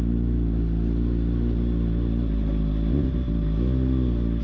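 Motorcycle engine running steadily at low revs, with a brief wobble and change in pitch a little over three seconds in.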